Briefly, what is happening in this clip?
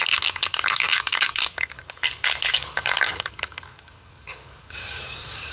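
Aerosol spray paint can being shaken.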